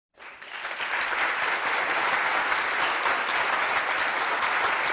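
Crowd applause, rising about a third of a second in and then holding steady.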